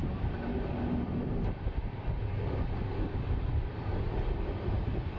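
Passenger train running at speed: a loud, steady rumble of the coach's wheels on the rails.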